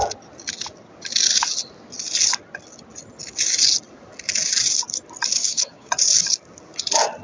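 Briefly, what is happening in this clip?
A kitchen knife cuts through a raw onion held in the hand, with a crisp crunch on each cut.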